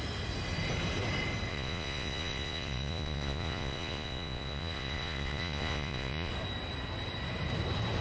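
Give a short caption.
Double-stack container train rolling over a steel girder bridge.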